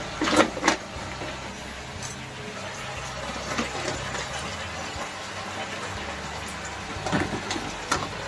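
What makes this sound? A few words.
frying food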